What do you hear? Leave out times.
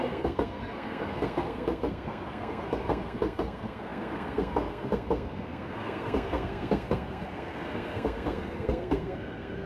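Saikyo Line electric commuter train running through a level crossing.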